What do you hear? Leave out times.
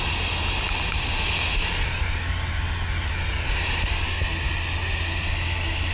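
Handheld fire hose nozzle spraying water.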